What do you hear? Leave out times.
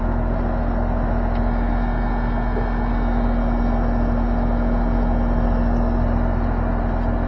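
Central air conditioner's outdoor condenser unit running: a steady hum of the compressor and condenser fan, with a low tone and a higher tone held evenly throughout.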